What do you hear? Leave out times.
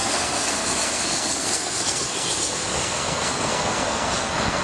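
Airbus A320's twin IAE V2500 turbofans on final approach, passing low overhead.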